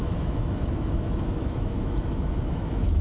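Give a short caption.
Jet airliner cabin noise while the plane rolls on the ground.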